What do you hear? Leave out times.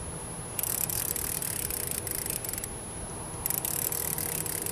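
Fishing reel being cranked in spurts while a hooked fish is reeled in.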